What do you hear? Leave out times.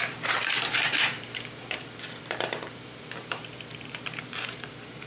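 Stiff clear plastic lure packaging crackling and snapping as it is handled and pried open by hand.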